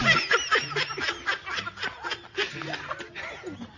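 A man laughing hard: a fast run of short repeated bursts of laughter that fades away near the end.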